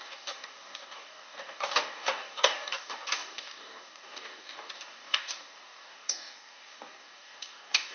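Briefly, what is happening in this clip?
Screwdriver working the screws out of a boombox's cassette tape mechanism, with irregular clicks and ticks of small screws and plastic parts being handled.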